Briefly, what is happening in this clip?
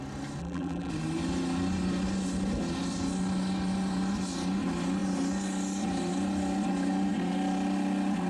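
Dodge Ram's Cummins turbo-diesel at full throttle, pulling a weight-transfer sled.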